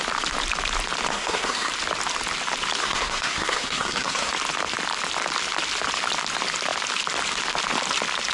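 Steady rain falling on the lake surface: a continuous hiss scattered with many sharp ticks of drops striking close by.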